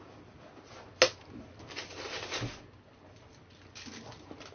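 Packing tape being cut with a knife and peeled off a fishing buoy: a sharp click about a second in, then a short tearing rasp, and lighter scratching near the end.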